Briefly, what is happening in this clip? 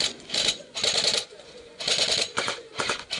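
Airsoft rifles firing: several short bursts.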